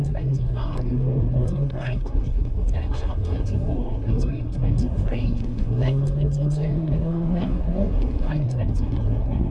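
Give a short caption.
Car engine heard from inside the cabin, revving up and dropping back again and again as the car accelerates and slows between cones on a tight autotest course.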